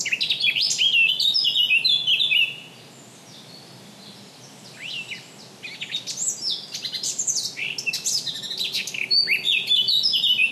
birds chirping in a forest
field-recording, bird, birdsong, birds, forest-birds, bird-chirp, forest, nature, bird-chirping